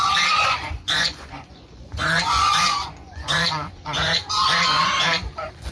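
White domestic geese honking in the pen, a string of repeated calls one after another.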